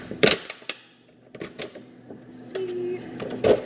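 Clear plastic lid being pried off a foil pan, crackling and snapping in a series of sharp clicks, the loudest near the end.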